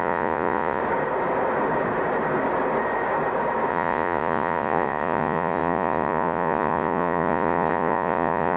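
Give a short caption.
Shin-Keisei car 252, an old nose-suspended-motor electric train, running at about 90 km/h with a steady running rumble and a thin whine from its drive.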